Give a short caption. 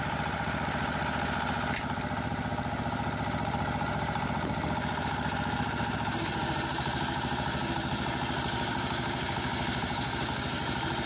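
Single-cylinder stationary diesel engine running steadily, driving a table circular saw whose blade rips through a sonokeling (Indian rosewood) plank.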